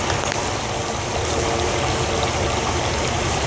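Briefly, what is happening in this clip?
A small creek runs steadily over rocks.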